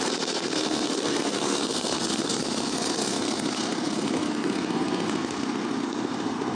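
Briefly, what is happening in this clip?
Small piston engine of a fixed-wing UAV buzzing steadily as the aircraft lands and rolls along the runway.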